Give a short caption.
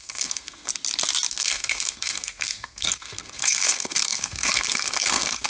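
Foil wrapper of a Topps Chrome baseball card pack crinkling and tearing as it is pulled open by hand: a rapid string of crackles.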